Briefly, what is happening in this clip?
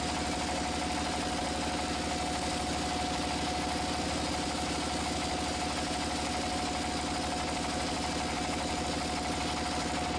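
Sawmill machinery running steadily: an even engine-like drone with a fast pulse and a constant high whine.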